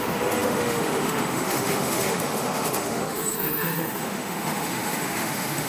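Steady, loud road traffic: vehicle engines and tyres passing close by.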